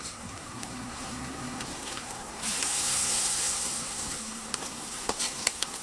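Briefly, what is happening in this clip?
Egg-and-cabbage patties sizzling on a hot flat-top griddle in a steady frying hiss.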